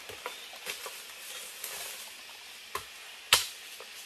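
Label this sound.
clicks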